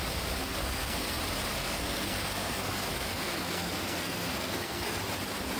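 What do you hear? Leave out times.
Small waterfall on a rocky creek pouring down beside the trail, a steady rush of white water.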